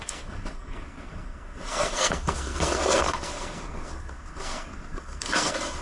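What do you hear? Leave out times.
Handling noise from cardboard gun boxes and a stainless revolver: scraping and rustling of box and packing, with scattered light clicks and knocks.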